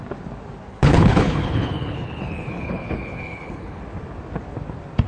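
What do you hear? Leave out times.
Japanese aerial firework shells bursting overhead.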